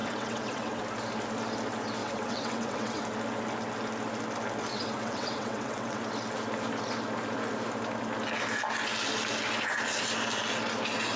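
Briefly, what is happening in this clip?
Tomato-masala gravy sizzling faintly and steadily as it cooks in the pan, with a few small ticks.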